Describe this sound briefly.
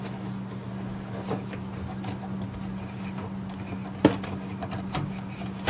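A few sharp clicks and light handling noise from the Akasa CPU cooler's plastic push-pin fasteners being twisted and pulled up to release the heatsink from the LGA775 board, over a steady low hum.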